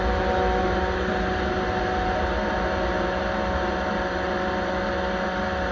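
A steady droning hum: an even wash of noise with a low rumble and several held tones in it, unchanging throughout.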